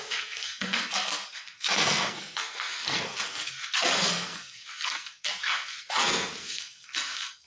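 Hoe scraping and turning wet sand-cement mortar on a concrete floor, in rough strokes about once a second.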